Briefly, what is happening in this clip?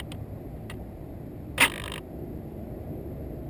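A steady low rumble broken by scattered sharp clicks.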